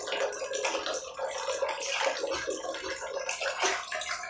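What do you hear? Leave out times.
Small water splashes and drips in a plastic tub as an otter pup climbs in and out of it.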